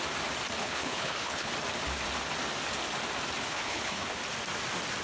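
Rain falling steadily: an even hiss with scattered drop ticks.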